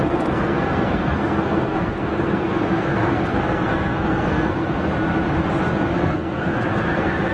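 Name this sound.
jet engine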